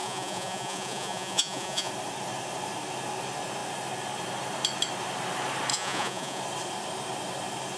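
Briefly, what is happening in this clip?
Kitchenware clinking and knocking: a handful of separate sharp taps of utensils against dishes or glass, over a steady background noise.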